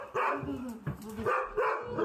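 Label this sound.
dog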